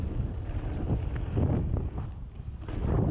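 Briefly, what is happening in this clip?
Wind buffeting the microphone over the rolling rumble of a Rocky Mountain Instinct full-suspension mountain bike descending a loose dirt and gravel trail, with irregular rattles and crunches as the tyres hit rocks and bumps.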